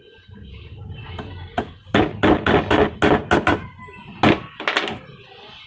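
Sharp taps or knocks of something hard being struck: a quick run of about eight over a second and a half, starting about two seconds in, then a few more after a short pause.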